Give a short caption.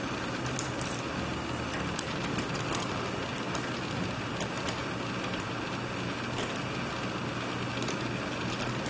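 Small metallic clicks and scrapes of a lock pick and tension wrench working the pin stack of a CISA 220/50 padlock during single-pin picking.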